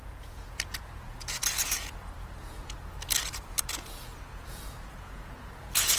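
Handling noise from a tiny micro fishing rod and its small reel: scattered sharp clicks and a few short rattling scrapes, the longest and loudest near the end, over a low steady rumble.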